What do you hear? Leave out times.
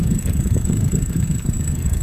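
Bicycle rolling over a rocky dirt track: a low rumble of tyres on gravel and wind on the microphone, with scattered knocks and rattles as the bike hits stones.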